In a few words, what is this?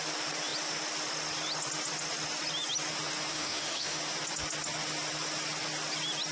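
songbird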